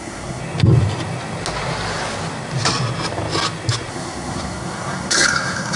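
Handling noises from pouring thick batter out of a plastic blender jug into paper muffin cases in a metal muffin tin: a dull thump about a second in, scattered light taps and clicks, and a sharper click near the end.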